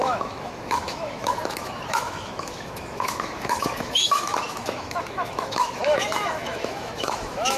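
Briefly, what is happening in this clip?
Pickleball paddles striking a hard plastic ball.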